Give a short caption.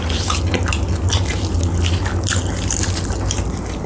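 Close-miked chewing and biting of roast duck.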